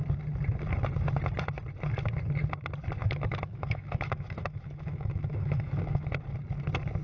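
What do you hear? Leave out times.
Water rushing and splashing along the hulls of a Prindle 16 catamaran under sail, with a deep wind rumble on the microphone.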